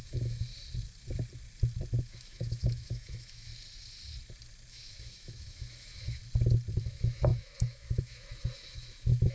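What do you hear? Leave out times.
Muffled underwater sound from a GoPro in a waterproof dome housing in shallow sea water: a steady low rumble of water moving against the housing, broken by many irregular soft knocks and clicks.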